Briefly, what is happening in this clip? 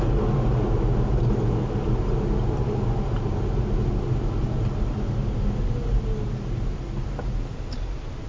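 Road and tyre noise of a Tesla electric car heard inside the cabin, cruising steadily.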